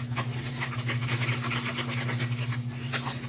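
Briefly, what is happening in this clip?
Wooden craft stick stirring acrylic paint in a small plastic cup.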